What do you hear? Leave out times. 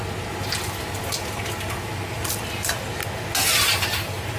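Steady low motor hum, with several brief soft rustling swishes.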